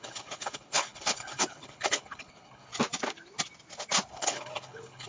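Shovel digging into soil and tipping it into a wheelbarrow: a string of sharp scrapes and knocks at irregular intervals, the loudest about four seconds in.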